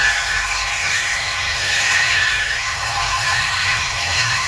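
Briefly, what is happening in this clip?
Electric hair clippers running with a steady buzz. The cutting hiss swells and fades a little as they pass over the head, touching up uneven spots in a fresh buzz cut.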